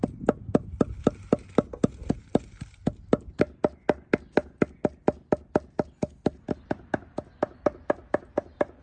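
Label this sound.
knife chopping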